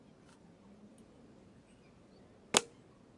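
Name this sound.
arrow impact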